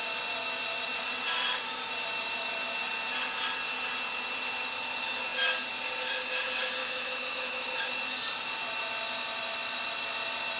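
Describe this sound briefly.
Laguna 14|12 bandsaw running steadily with a high whine while its blade cuts dovetail tails in half-inch cherry, with a few brief louder moments as the cut goes on.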